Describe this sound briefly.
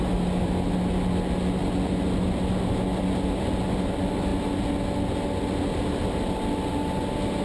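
Porsche 944 Spec race car's 2.5-litre inline-four heard from inside the cockpit. It runs flat out down the oval, holding a steady, unchanging note under heavy wind and road noise.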